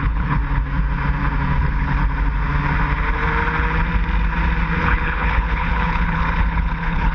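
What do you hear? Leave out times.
Racing go-kart engine heard from on board, running hard and loud without a break, its pitch rising and falling over and over as the kart speeds up and slows around the circuit.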